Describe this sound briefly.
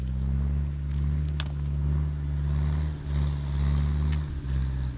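A vehicle engine running steadily, with scattered sharp clicks and rattles.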